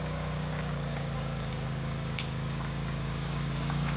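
Side-by-side UTV engine running at a steady low drone, slowly getting louder as the machine comes down the rock ledges.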